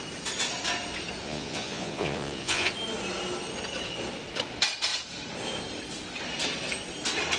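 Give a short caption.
Automatic hydraulic pipe clamp machine and its hydraulic power unit running: a steady industrial din with repeated sharp metallic clanks.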